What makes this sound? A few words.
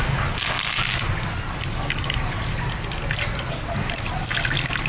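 water flow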